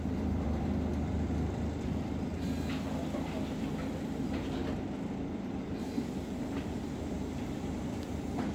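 Interior noise of a Volvo B10BLE articulated-axle city bus: a steady low rumble from its diesel engine and ZF automatic gearbox. A few short clicks and rattles from the body and fittings come in the middle and near the end.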